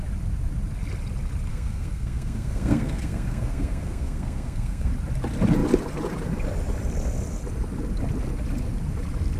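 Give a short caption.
Wind rumbling on the microphone in gusts, over small waves lapping against a rocky sea edge.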